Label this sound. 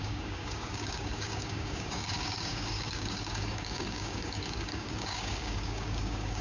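sprinkled seeds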